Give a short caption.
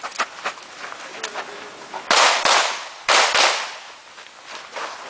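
Pistol shots fired in rapid pairs and quick strings.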